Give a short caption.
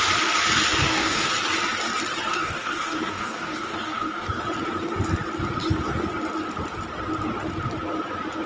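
Dosa batter sizzling on a hot cast-iron dosa pan as it is poured and spread in circles with a ladle.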